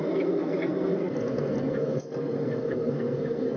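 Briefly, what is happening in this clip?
A loud, steady low hum runs throughout, with faint irregular ticks and scrapes on top.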